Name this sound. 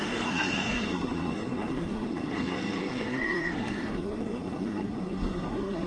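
electric locomotive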